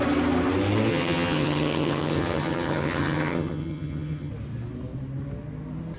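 Car engine pulling hard under full throttle, its pitch rising, dipping briefly at a gear change about two seconds in, then rising again until the throttle is lifted about three and a half seconds in, after which it runs on much quieter.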